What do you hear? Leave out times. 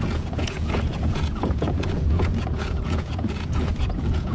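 Water sloshing and lapping against a kayak's hull: many small irregular splashes and ticks over a steady low rumble.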